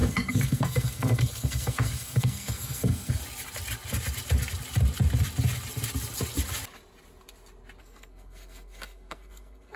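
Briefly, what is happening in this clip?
Tap water running into a stainless steel sink while a plastic dryer filter housing is scrubbed with a brush, with repeated knocks and clatters of plastic.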